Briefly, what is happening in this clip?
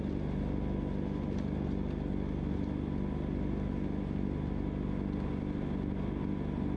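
Jacobsen TurfCat II's diesel engine running steadily under load, driving a 51-inch two-stage front-mount snowblower that is throwing snow.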